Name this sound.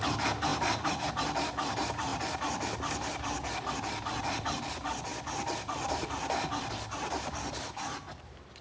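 sandpaper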